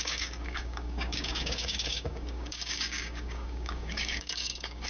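Plastic clicking, rattling and scraping as an opened outdoor smart plug housing is handled and turned over, its broken inner plastic pieces shifting and clattering. Short bouts of rubbing are broken by sharp little clicks.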